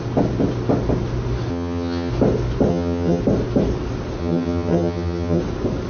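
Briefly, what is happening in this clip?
Marker writing on a whiteboard: a run of short, uneven strokes as words are written out by hand, over a steady low hum.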